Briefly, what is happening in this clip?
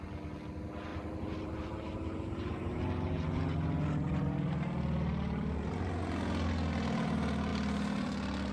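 Single-engine propeller aerobatic plane flying past low.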